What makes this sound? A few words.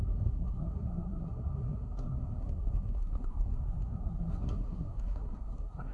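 car mirror impact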